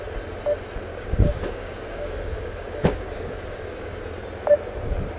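Phone voice call connecting tone: short beeps, three in a row about three-quarters of a second apart, repeated once, over a low background hum. A single sharp click sounds a little past halfway.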